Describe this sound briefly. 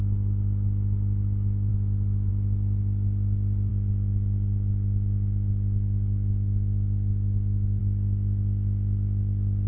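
Steady electrical mains hum: one low, unchanging drone with a stack of higher overtones above it.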